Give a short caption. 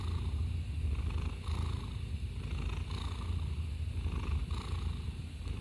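Domestic cat purring softly and steadily.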